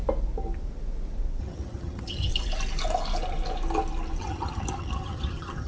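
Water poured from a glass pitcher into a drinking glass, a faint thin stream from about two seconds in, after a couple of light knocks near the start.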